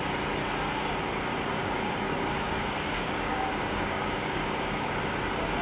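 Steady rumbling drone of a giant container ship passing close at harbour-entry speed, with a few faint short chirps over it.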